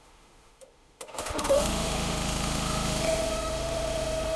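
Log splitter engine starting about one and a half seconds in and then running steadily.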